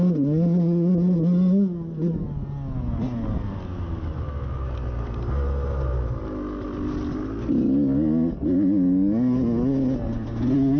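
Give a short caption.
Dirt bike engine revving hard under load on a steep climb, its pitch rising and falling again and again as the throttle opens and shuts, with a few short lulls. The engine is worn and due for a new top end.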